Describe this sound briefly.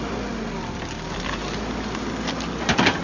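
Caterpillar tracked excavator's diesel engine running steadily under work, with intermittent sharp metallic clanks and knocks as the bucket and arm work through soil, stumps and brush.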